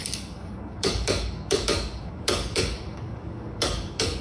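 Ratchet wrench clicking on the brake caliper's pin bolts: short sharp metallic clicks, mostly in pairs, about once a second.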